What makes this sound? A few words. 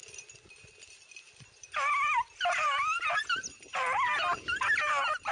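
dog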